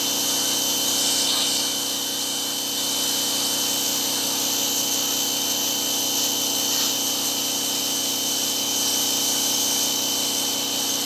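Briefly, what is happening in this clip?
Pressure washer running steadily: its motor and pump give a constant hum, under the hiss of a high-pressure water jet spraying through the fins of a radiator core.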